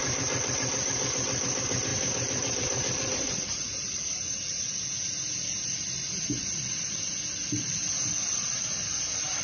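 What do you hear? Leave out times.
HighTex 733CS extra-heavy-duty walking-foot industrial sewing machine stitching through a thick multi-ply polyester lifting sling.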